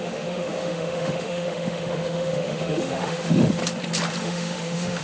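Boat engine running with a steady drone, and one brief, louder low sound a little past halfway.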